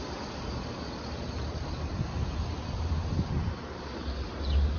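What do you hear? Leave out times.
Carrier Comfort central air conditioner condenser running: a steady low hum from the compressor and fan.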